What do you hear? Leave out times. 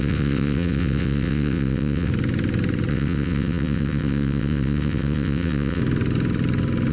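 Two-wheel walking tractor's single-cylinder diesel engine running steadily as it hauls a loaded trailer through deep mud.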